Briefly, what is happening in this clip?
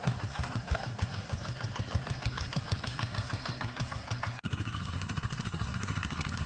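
Quick two-wheel hand tractor's single-cylinder diesel engine chugging steadily under load as it pulls a plough through a wet rice field.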